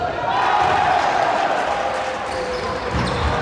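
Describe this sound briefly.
Basketball game in a large indoor hall: a ball bouncing repeatedly on the hardwood court as players dribble, with voices of players and spectators echoing throughout.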